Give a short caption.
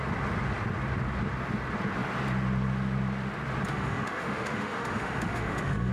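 Car engine and road noise heard from inside the cabin while driving, the engine running at a steady speed.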